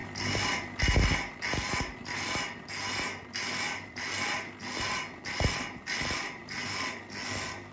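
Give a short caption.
Electric motor-driven grinding wheel sharpening a band saw blade tooth by tooth.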